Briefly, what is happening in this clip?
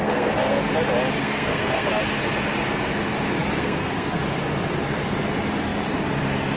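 Jet airliner engines running at taxi power.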